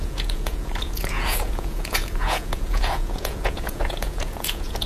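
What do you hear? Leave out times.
Close-miked biting and chewing of a flour-dusted peach-shaped cake, full of small mouth clicks and smacks, over a steady low hum.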